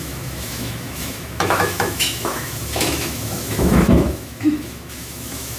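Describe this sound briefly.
A plastic spatula stirring and scraping beef simmering in broth in a stone-coated nonstick pan.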